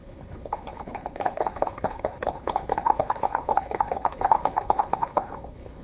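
Spoon stirring dish soap and salt in a small cup: a fast, even run of clicks and taps against the cup's sides, starting about half a second in and stopping near the end.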